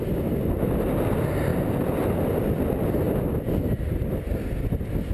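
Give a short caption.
Wind buffeting the microphone of a bike-mounted camera while cycling: a loud, steady low noise with no break.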